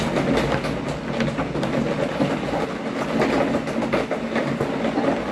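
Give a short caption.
Heavy rain falling steadily, with a dense, irregular patter of individual drops striking close by.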